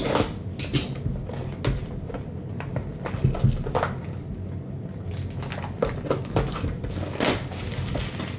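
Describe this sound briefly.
Hands handling a cardboard trading-card hobby box and its foil packs: scattered clicks, knocks and crinkles of cardboard and wrapping.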